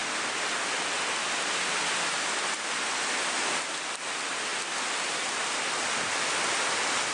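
Heavy sudden downpour, a cloudburst, hissing steadily as rain pours onto paved ground.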